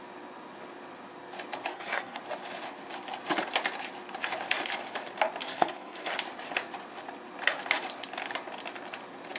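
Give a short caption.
Clear plastic packaging crinkling and clicking, with the foam insert rubbing, as a model airliner is unpacked by hand.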